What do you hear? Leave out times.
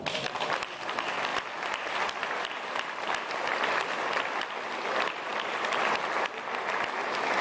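Audience applauding.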